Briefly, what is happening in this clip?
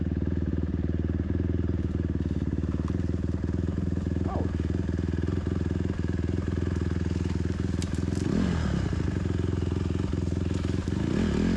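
Dirt bike engine on a trail ride, revving up and down repeatedly as the rider works the throttle.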